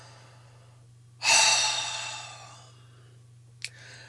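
A woman's long, audible sigh about one and a half seconds in, fading out over a second or so, over a steady low hum.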